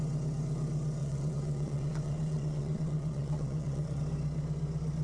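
Toyota Land Cruiser off-road race car's engine idling steadily, heard from inside the cabin.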